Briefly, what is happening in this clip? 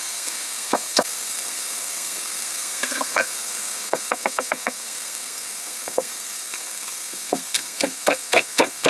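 Pestle pounding chilies and garlic in a mortar to make chili sauce: sharp knocks in runs of a few.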